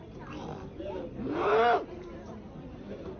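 A woman's loud vocal cry about one and a half seconds in, its pitch rising and then falling over about half a second, preceded by a fainter rising cry, over crowd chatter.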